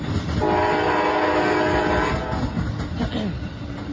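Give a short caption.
Amtrak train horn sounding two chord blasts.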